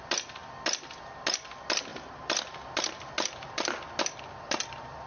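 KJ Works Glock 27 gas blowback airsoft pistol firing about eleven shots at roughly two a second, the string stopping about four and a half seconds in. The shots stop because the cold gas magazine either ran out of gas or got too cold.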